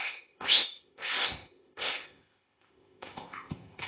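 Utensil scraping shredded chicken off a flexible plastic cutting board into an Instant Pot's inner pot: four quick, squeaky scrapes, then softer scraping and clatter near the end.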